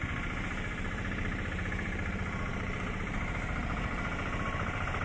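An engine running steadily close by, with a fast, even pulse.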